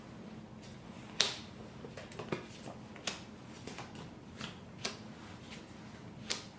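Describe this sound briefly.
Spanish playing cards being dealt one by one onto a wooden table: a dozen or so sharp card snaps and taps at irregular intervals.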